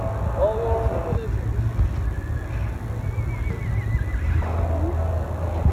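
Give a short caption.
Outdoor fairground ambience: a steady low rumble with faint, distant voices of people talking.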